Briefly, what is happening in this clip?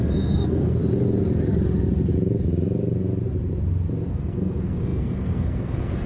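Motor vehicle engines running at the roadside, a steady low rumble that wavers in pitch.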